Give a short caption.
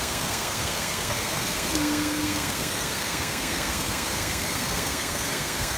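Heavy rain pouring steadily onto a grassy yard, trees and pavement: an even, dense hiss.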